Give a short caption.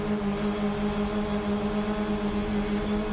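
3DR Solo quadcopter's electric motors and propellers humming steadily in flight, heard up close from the GoPro mounted on the drone, several steady pitches wavering slightly as the motors adjust speed.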